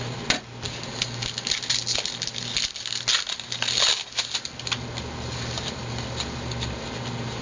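A foil trading-card pack wrapper being torn open and crinkled: a dense run of crackles for a few seconds, then quieter rustling of the cards being handled.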